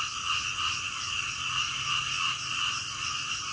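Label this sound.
frog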